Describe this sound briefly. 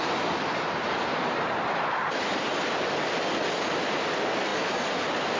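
New York City Subway train running over the Williamsburg Bridge's steel track structure: a loud, steady rumble and rattle of wheels on rails.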